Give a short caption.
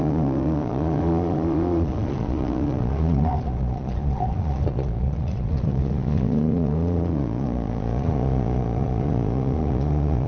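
HSV W427's 7.0-litre V8 heard from inside the cabin under hard acceleration.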